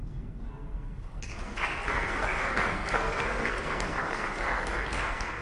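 Audience applause breaking out about one and a half seconds in, after a short hush as a concert band's final chord dies away.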